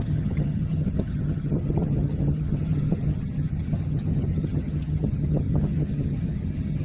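Wind buffeting the microphone over a steady low engine hum, with scattered small clicks.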